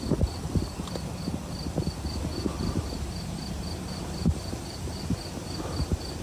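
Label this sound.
insect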